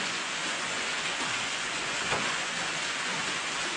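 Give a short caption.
Steady rain hissing on a metal carport roof, with a few faint soft knocks from handling.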